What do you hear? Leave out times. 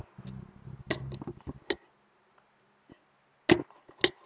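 Plastic cups, cans and tubs clicking and knocking against one another as a hand moves and sets them down.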